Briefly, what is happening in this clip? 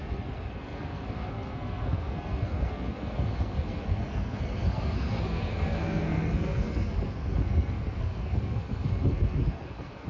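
Steady city street traffic noise with a low, uneven wind rumble on the microphone.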